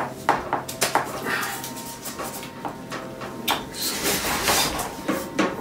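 Handling noise of PEX plastic water tubing with a brass push-fit fitting: scattered clicks, taps and rubbing as the tube is moved and fitted into place.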